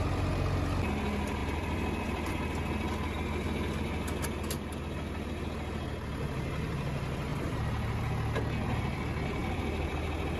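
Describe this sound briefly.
John Deere farm tractor's engine running, heard from the operator's seat.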